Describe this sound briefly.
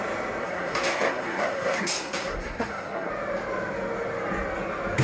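Large-format flex banner printer running, its print-head carriage shuttling across the rail with steady machine noise. Several knocks and clacks break through.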